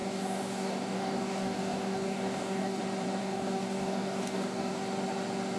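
900-watt microwave oven running at full power: a steady hum with several held tones over a light hiss.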